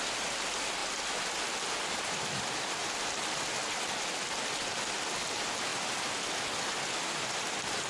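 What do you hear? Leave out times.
Thunderstorm rain falling steadily.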